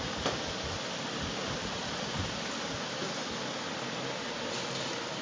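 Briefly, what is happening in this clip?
A steady, even rushing noise, with a few faint clicks and taps scattered through it.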